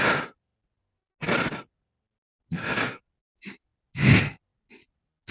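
A man breathing out forcefully through the mouth, about five sharp exhalations a little over a second apart, one with each knee lift of a marching crunch, with fainter short breaths between.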